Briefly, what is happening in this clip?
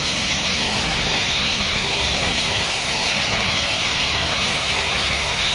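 Band sawmill running, its blade sawing lengthwise through a log: a steady hiss and whine over the low hum of the mill's motor.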